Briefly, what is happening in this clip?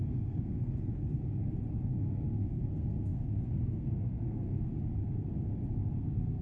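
Steady low rumble inside the cabin of an Airbus A350-900 in flight after take-off: its Rolls-Royce Trent XWB turbofan engines and the airflow heard from a seat by the wing, with a faint steady hum above it.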